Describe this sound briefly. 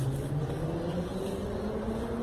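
A motor vehicle's engine pulling away.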